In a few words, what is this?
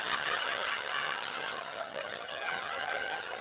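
crowd laughter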